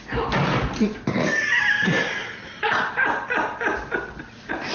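Two cats scuffling on a tabletop and one jumping down: a string of knocks and thumps, with a person laughing and a brief high-pitched cry about one and a half seconds in.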